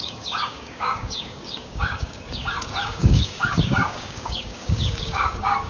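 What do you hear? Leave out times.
Dogs barking: a dozen or so short barks at an uneven pace, with birds chirping high over them.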